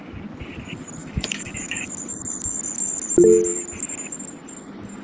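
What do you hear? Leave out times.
Steady low hum of background room noise through a laptop microphone.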